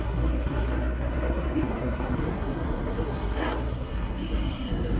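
Steady low rumble of a Yamaha motorcycle riding slowly in city traffic, with a short vehicle horn toot about four and a half seconds in.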